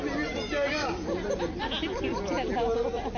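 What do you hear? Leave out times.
Speech: several voices talking over one another.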